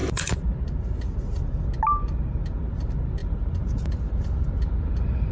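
Steady low rumble of a car cabin, with faint ticks of a kraft-paper envelope being handled. A sharp click comes just under half a second in and a short beep a little over one and a half seconds in.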